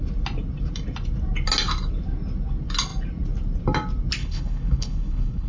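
Metal spoon clinking and scraping on a plate while rice is scooped up: scattered light clinks, with a louder one about one and a half seconds in.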